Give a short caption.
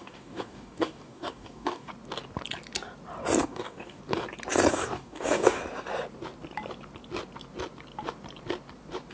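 Close-miked eating.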